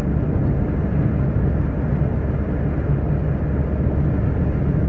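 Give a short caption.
Steady low rumble of a car driving along an asphalt highway, heard from inside the cabin: engine and tyre noise at an even cruising speed.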